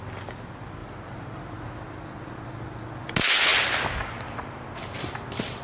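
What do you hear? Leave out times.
Steady, high-pitched drone of insects.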